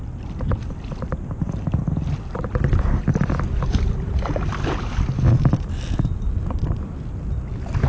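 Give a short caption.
Wind buffeting the microphone and water slapping against a kayak hull.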